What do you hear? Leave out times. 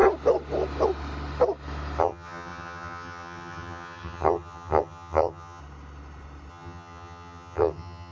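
A John Deere Turbo 6620 combine's turbocharged diesel engine runs steadily as the combine pulls out.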